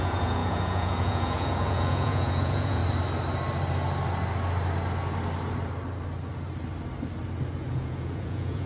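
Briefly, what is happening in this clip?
NJ Transit GP40PH-2B diesel locomotive and its passenger coaches rolling past and pulling away.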